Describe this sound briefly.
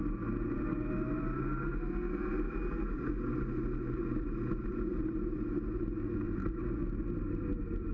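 Motorcycle engine running under way on a winding road, its pitch rising and falling several times with throttle and gear changes, over a steady low rush of noise.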